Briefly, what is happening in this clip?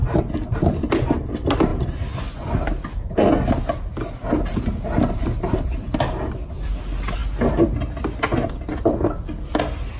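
Automatic pipe cutter being turned back and forth by hand around a copper pipe: repeated scraping and clicking as its blade scores into the pipe. The blade is old, and the plumber thinks it is due for replacement.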